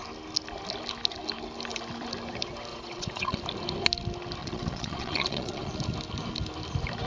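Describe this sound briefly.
Water sloshing and bubbling around an underwater camera, with many small clicks and crackles and a low steady hum underneath.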